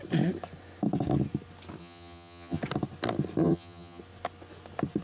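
Kitten bumping and rubbing against the camera right at the microphone: a handful of short, loud, low thumps and scuffles with quiet between them.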